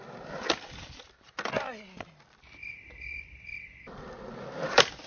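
Three short, evenly spaced high chirps like a cricket's, starting and stopping abruptly in the middle, set between sharp clacks; the loudest clack comes near the end.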